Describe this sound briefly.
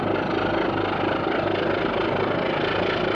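Diesel locomotive engine running with a steady drone as a train passes.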